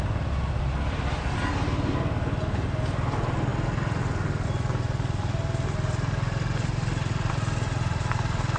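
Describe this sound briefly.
Steady low rumble of a moving motor vehicle: engine and road noise. Faint voices can be heard under it.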